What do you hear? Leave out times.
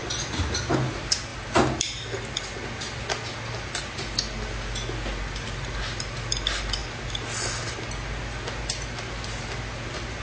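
Eating sounds: chopsticks clicking against a plate and chewing, heard as scattered short clicks and soft mouth noises over a steady low hum.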